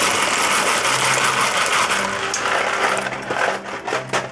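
Dry penne pasta pouring out of its cardboard box into a pot of boiling water, a dense continuous rattle. It stops about three and a half seconds in, followed by a single click.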